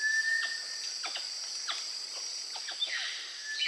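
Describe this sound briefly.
Rainforest ambience: a steady high insect drone with short whistled bird notes now and then.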